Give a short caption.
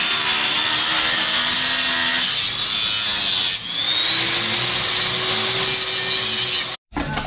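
Angle grinder working steel.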